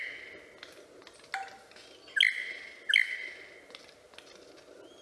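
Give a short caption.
Male superb lyrebird calling during his tail-fanned courtship display.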